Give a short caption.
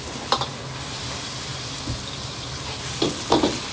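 Noodles sizzling in hot oil in an iron wok over a gas wok burner, being fried into a flat noodle cake; the sizzle swells and fades as the wok is swirled and lifted off the flame, with a few sharp metal clinks from the wok and ladle.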